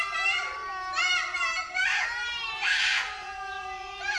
SBG, El Patufet - Niños en el patio de juegos
Los más pequeños de la escuela infantil El Patufet se divierten en su patio el último dia antes de las vacaciones de verano.